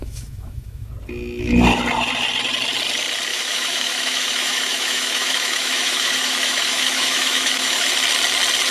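The Power Fist 6-amp reciprocating saw's brushed motor and gears start up about one and a half seconds in and run steadily at full throttle with no load. Before that there is only a faint low hum.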